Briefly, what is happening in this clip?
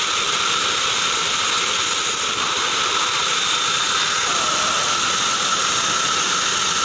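Vertical bandsaw running steadily with a high whine, its blade sawing short lengths of log.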